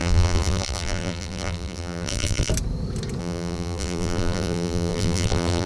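A single sharp click about half a second in, then a quick run of about six sharp clicks and knocks near the middle, over low steady background noise; no engine running.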